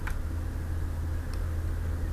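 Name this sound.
computer clicks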